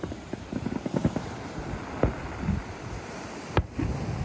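Distant aerial fireworks bursting: a rapid run of pops and crackles over a low rumble, with louder booms about two and three and a half seconds in, and another right at the end.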